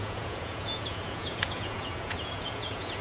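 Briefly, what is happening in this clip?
Steady, high-pitched drone of insects, with short bird chirps scattered throughout.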